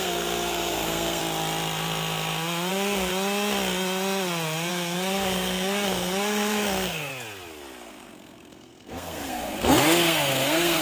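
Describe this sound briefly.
Stihl MS 362 two-stroke chainsaw cutting through a log at full throttle, its engine pitch wavering and bogging under the load of the cut.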